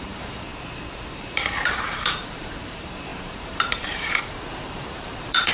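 Metal spoon clinking and scraping against a ceramic bowl while stirring thick chia seed pudding. The clinks come in three short runs about two seconds apart, and the last, near the end, is the loudest.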